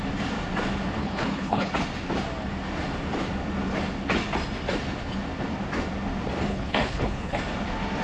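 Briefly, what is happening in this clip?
Passenger coach rolling along the track, heard from an open window: steady running noise and air rush, with irregular clicks and clatter of the wheels over rail joints and a steady low hum beneath.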